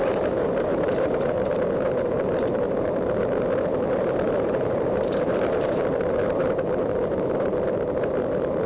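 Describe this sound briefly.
Parkzone Radian electric glider in flight, heard through its onboard camera's microphone: a steady drone from its electric motor and propeller mixed with rushing air.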